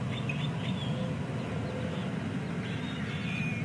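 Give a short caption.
Newly hatched chicks and a duckling peeping in a brooder: short, high peeps scattered throughout.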